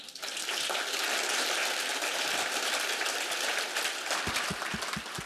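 Audience applauding at the end of a talk, a dense, even clapping. A run of low thumps, about five a second, comes in near the end.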